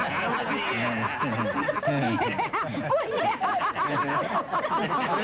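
Several people laughing together in overlapping giggles and chuckles, with a woman's laughter prominent.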